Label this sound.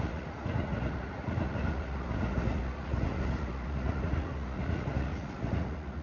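train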